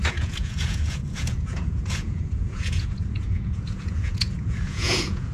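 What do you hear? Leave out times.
Scattered small clicks and taps of hands handling an RC model airplane, over a steady low rumble of wind on the microphone.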